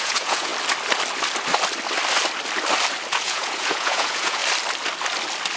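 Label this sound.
floodwater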